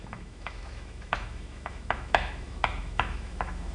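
Chalk writing a word on a blackboard: a string of about ten sharp, irregular taps as each stroke hits the board.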